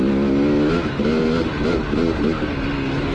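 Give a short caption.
KTM 250 dirt bike engine riding along singletrack.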